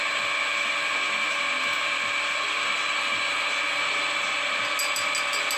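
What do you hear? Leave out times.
Geared-head drill press running steadily, its gear train giving a constant whine, while it drills holes in an aluminium angle piece.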